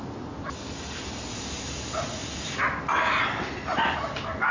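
A hiss lasting about two seconds, then four or five short, high yelps or whimpers close together, louder than the hiss.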